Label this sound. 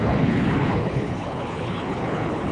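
jet engine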